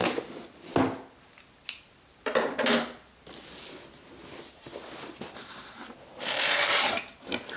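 A cardboard shipping box being cut open and handled on a wooden table: short clicks and rustles of cardboard and tape, a sharp knock about a second in, and a longer scraping rustle near the end as the inner box is pulled out.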